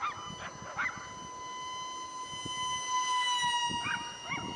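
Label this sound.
ducted fan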